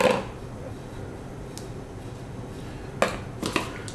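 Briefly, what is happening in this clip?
Small bowls knocking and clattering as they are set down on a wooden cutting board and countertop, in three short clusters of knocks, the first the loudest.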